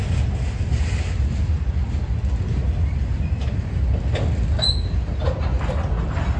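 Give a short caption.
Norfolk Southern freight train rolling past, a steady low rumble.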